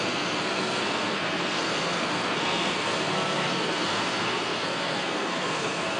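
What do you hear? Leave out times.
Boeing 737-700's CFM56 turbofan engines at takeoff thrust through the takeoff roll and liftoff, a steady jet engine noise with a faint steady whine.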